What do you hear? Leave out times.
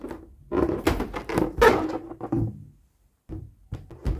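A latex balloon being inflated.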